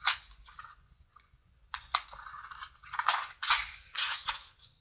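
Scissors snipping through a sheet of paper, with the sheet rustling as it is shifted and turned: short crisp snips, one near the start and several more from about two seconds in.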